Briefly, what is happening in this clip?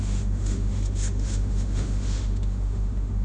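A large ferry's engines running, a steady deep hum, with short clicks and rustles of fishing tackle and clothing over it.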